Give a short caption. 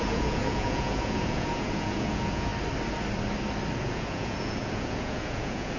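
MTR M-train electric multiple unit running into the platform and slowing: a steady rumble of wheels and running gear, with the motors' whine gliding in pitch as it brakes.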